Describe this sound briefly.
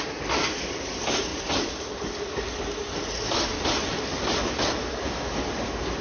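Electric commuter train of the Izuhakone Railway Sunzu Line pulling away from the platform. Its wheels clack in pairs over the rail joints over a steady rumble.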